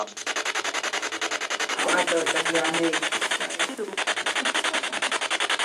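Spirit box sweeping through radio stations, played through a small portable speaker: a fast, even stutter of radio static, with brief snatches of voice-like broadcast sound a little before the middle.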